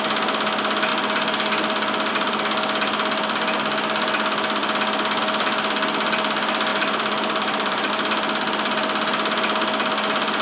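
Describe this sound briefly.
Home-movie film projector running: a steady mechanical whir and rattle with a constant low hum, unchanging throughout.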